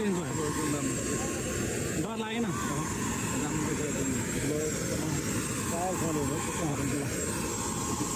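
Steady aircraft turbine engine noise with a thin high whine on the apron, with people's voices over it.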